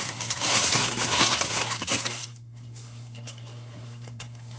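Crinkling and rustling of items being handled and packed into a tote bag for the first two and a half seconds, then it stops, leaving only a few light taps.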